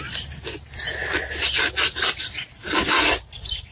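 A knife slicing and fingers pulling at a jalapeño on a wooden cutting board: several short, faint crackles and scrapes.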